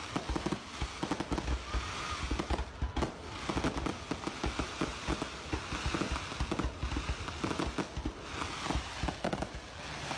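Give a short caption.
Fireworks display: a dense, continuous barrage of aerial shell bangs and crackling.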